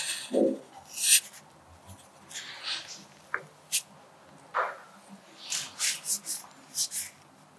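A sharpened wooden pencil scratching across paper in short, separate strokes, writing script letters one stroke at a time with brief pauses in between.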